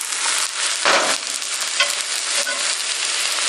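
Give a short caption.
Beef steak sizzling hard in a Nanbu cast iron skillet.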